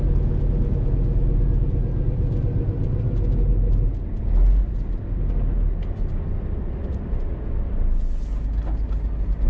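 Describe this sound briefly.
Scania R450 lorry's 13-litre six-cylinder diesel running under way, a steady low drone with road rumble.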